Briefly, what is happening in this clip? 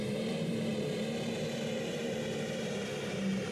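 Turbocharged diesel engine of a John Deere pro stock pulling tractor running wide open under heavy load while dragging the sled.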